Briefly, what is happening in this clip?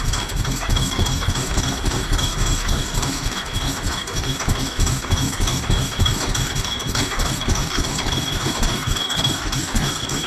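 Fortuna belt-driven power hacksaw running, its flat belt turning the pulley and working the saw, a steady mechanical clatter of rapid, even knocks.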